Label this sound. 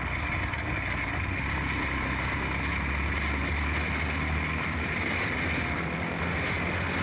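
kart engine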